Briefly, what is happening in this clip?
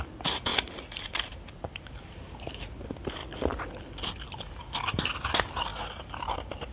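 Shaved ice being chewed: a quiet, irregular run of small crisp crunches.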